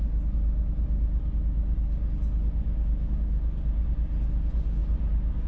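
Steady low rumble of a car idling in city traffic while stopped at a red light. Near the end, a hiss with high ringing tones starts up.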